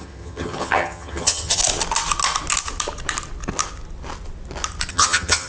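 Crisp crunching and crackling of pani puri, close to the microphone: a mouthful being chewed and dry puri shells cracking as fingers press holes in them, with a dense run of sharp crackles in the middle.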